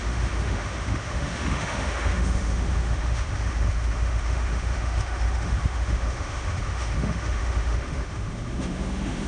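Off-road vehicle's engine running with a steady low rumble, with a brief hiss about one and a half seconds in.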